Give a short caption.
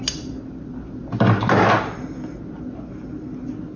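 Handling noises at a sewing table.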